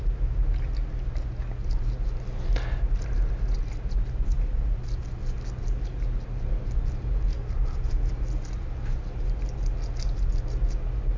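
Small metal differential gears and parts being scrubbed and handled in a solvent cleaning bath: quick scratchy brushing strokes and light clicks of metal parts, over a steady low hum.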